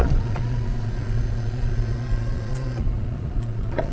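Ferrari 488 GTB power window raising the door glass: a click, then the window motor running steadily for about three seconds and stopping, with a knock near the end as the glass seats.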